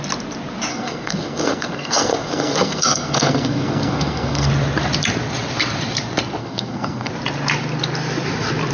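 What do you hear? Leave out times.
Close-up chewing and mouth sounds of someone eating, with scattered light clicks and taps of chopsticks against styrofoam food boxes.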